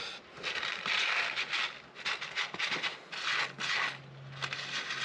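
Threshed wheat grain rustling and rattling in a handheld plastic tub as it is handled, in irregular bursts with a few sharp clicks.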